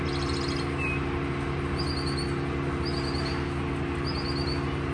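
A songbird calling: a quick high trill, then short phrases of four or five high notes falling in pitch, repeated about once a second. A steady low machine hum runs underneath.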